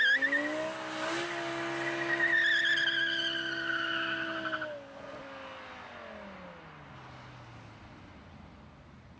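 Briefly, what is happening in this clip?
A car doing a burnout: its engine revs up sharply and is held high while the spinning tyres squeal in two long, wavering screeches.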